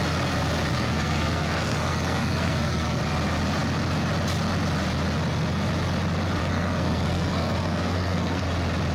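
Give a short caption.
Shantui L58K wheel loader's diesel engine running steadily under work.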